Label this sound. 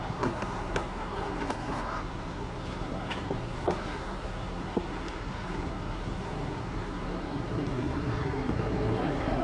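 cordless drill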